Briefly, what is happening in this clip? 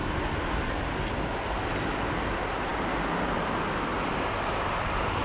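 Bicycle rattling and clattering over block paving, its metal front rack shaking, over a low wind rumble.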